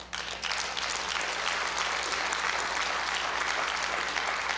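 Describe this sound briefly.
Congregation applauding.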